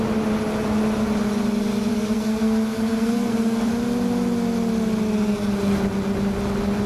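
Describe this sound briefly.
QAV540G multirotor's electric motors and propellers humming in flight, heard from the onboard camera: a steady hum of a few pitched tones over a hiss.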